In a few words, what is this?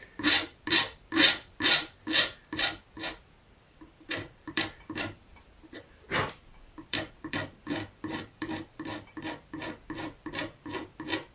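razor blade scraper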